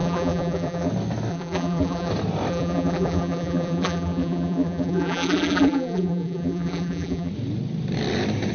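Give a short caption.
Several motorcycle engines running as a group of bikes rolls past at low speed, with riders repeatedly blipping the throttles so the pitch rises and falls sharply.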